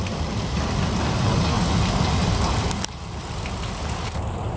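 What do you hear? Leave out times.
Rainwater runoff gushing and splashing over rubble and gravel in the rain, a steady rushing noise.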